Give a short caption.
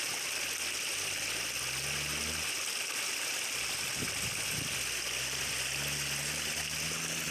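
Water running down a small, stony, grass-lined channel.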